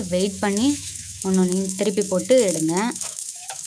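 Oil sizzling steadily under an aloo paratha on an iron dosa griddle. A voice talks over it for about the first three seconds, leaving the sizzle alone near the end.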